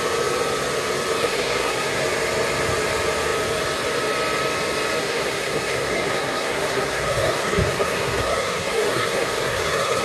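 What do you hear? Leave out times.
Remington handheld hair dryer running steadily, blowing on a strand of hair: an even rush of air with a thin, constant whine.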